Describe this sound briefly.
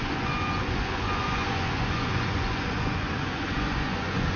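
Heavy diesel earthmoving machinery, bulldozers pushing dirt, running steadily under load.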